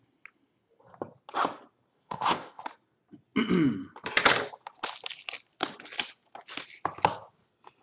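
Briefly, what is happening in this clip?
Plastic wrapping crinkling and tearing and cardboard rustling as a sealed trading-card box is opened by hand and its mini boxes and card packs are handled.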